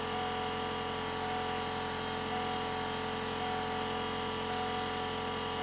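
2003 Hummer H1's engine idling steadily, heard from inside the cab, with a thin high tone that drops out briefly about once a second.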